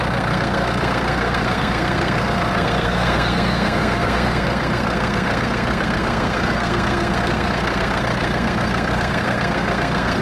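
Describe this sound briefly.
Medium tour bus's engine idling steadily, an even, unbroken drone.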